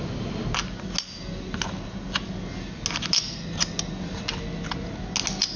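Small sharp clicks and ticks of enamelled number plates being handled and slotted into a perpetual flip calendar's plate frame, about a dozen in irregular succession. The loudest click comes about a second in, and a quick run of three or four comes near the end.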